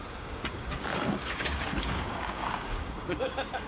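Small hatchback car driving down off a grass bank onto gravel, its tyres crunching over the gravel, with a run of short, quick pitched sounds near the end.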